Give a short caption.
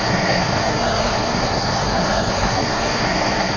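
Outdoor ambience.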